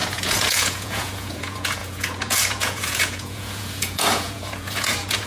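Small plastic sachets of coconut powder being handled and torn open: scattered crinkles and sharp ticks, the loudest about four seconds in, over a steady low hum.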